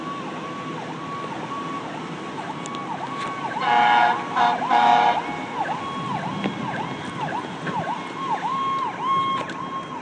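Emergency vehicle sirens sounding in quick, repeated dipping sweeps, with two loud horn blasts about three and a half and four and a half seconds in.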